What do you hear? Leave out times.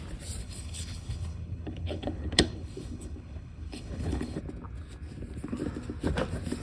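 Small screws being turned out of a Remington 597's steel action part with a hand-held hex-shank screwdriver bit: faint scraping and rubbing of metal on metal, broken by scattered small clicks and a few sharper ticks.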